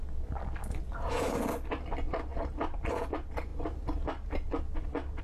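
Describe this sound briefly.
Close eating sounds: chopsticks clicking against a porcelain rice bowl and a person chewing mouthfuls of rice and braised stew. Many short clicks run throughout.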